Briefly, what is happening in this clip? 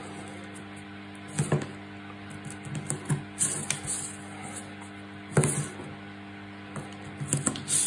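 White craft tape being pulled off its roll, torn and pressed down along cardstock.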